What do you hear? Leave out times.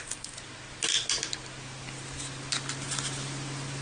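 Plastic Play-Doh tubs and snap-on lids being handled.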